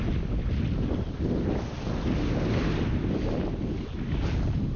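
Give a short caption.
Steady wind buffeting the microphone, with small waves washing onto a sandy beach.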